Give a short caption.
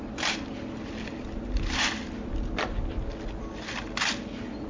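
Sharp, single cracks and slaps of a silent drill platoon's rifle drill: hands slapping M1 Garand rifles and rifle butts and heels striking the ground.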